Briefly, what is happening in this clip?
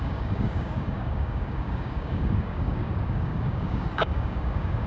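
Freight train of boxcars rolling slowly away around a curve: a steady low rumble.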